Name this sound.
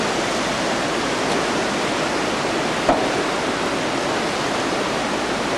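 ocean surf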